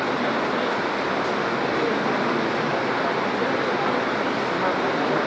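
Steady, dense room noise of a hall with an indistinct murmur of voices running through it, no single event standing out.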